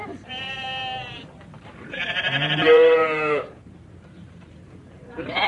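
Sheep bleating several times: the end of one bleat, a quieter, higher bleat about half a second in, a long, loud, wavering bleat around the middle, and another bleat starting near the end.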